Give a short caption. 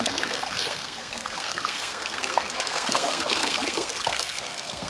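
Water splashing and lapping as a Bernese mountain dog swims and paddles through a river close by.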